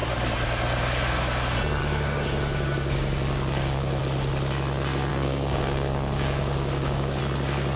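Both turbocharged Lycoming 541 engines of a twin-engine piston airplane running on the ground, propellers turning, in a steady drone. The engine note steps up to a higher pitch about one and a half seconds in.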